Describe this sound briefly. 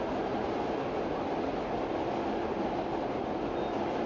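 Vintage R6 subway car running at speed through the tunnel, heard from inside the car: a loud, steady rumble and rattle of wheels and car body.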